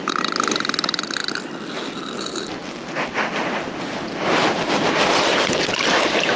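Water splashing in rocky shallows as a brown trout is lowered into the water and released, with sharp splashes loudest about five and a half seconds in. Near the start, a short buzzing, pulsing sound lasts about a second.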